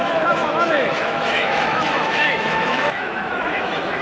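Football match sound from the pitch: indistinct voices shouting over a steady background hum of the ground, with a single sharp knock about three seconds in.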